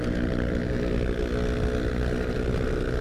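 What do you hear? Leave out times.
Honda Vario scooter's single-cylinder engine running at sustained high speed, its pitch mostly steady but easing off and picking up again a few times, under a constant rush of wind noise.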